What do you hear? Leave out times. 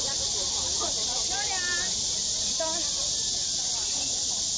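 Water jets of a large fountain spraying: a loud, steady, high hiss, with scattered voices of people faint beneath it.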